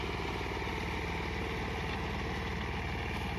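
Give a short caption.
Greaves 10 HP engine of a BCS three-wheel reaper binder running steadily under load while the machine cuts wheat.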